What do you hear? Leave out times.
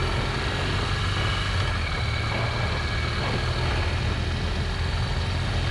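Motorcycle engine running at low road speed, a steady low rumble whose pitch rises and falls as the rider opens and closes the throttle.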